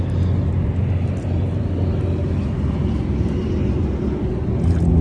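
Steady low rumble with a hum, a little louder about four and a half seconds in, with faint small ticks over it.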